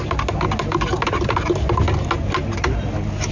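Irregular sharp plastic clicks and taps, several a second, as a thick blended coconut smoothie is poured and knocked out of a plastic blender jar into a cup. A low steady hum runs under it.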